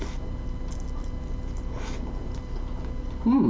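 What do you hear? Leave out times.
Close-up mouth sounds of a person chewing a bite of fish sandwich.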